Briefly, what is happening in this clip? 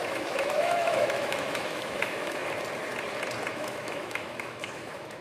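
Audience applauding, a crowd of hands clapping in a large hall.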